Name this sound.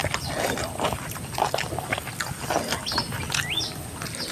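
chewing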